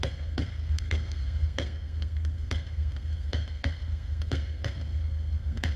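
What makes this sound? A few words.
fireworks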